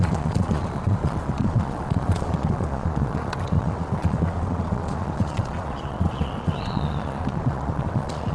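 Hoofbeats of a horse galloping on a dirt track, a quick run of dull thuds that fades over the first few seconds as the horse moves away.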